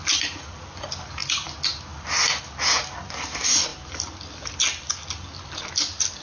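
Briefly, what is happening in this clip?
Close-miked chewing of soft braised pork trotter: irregular wet smacks and sticky clicks of the mouth.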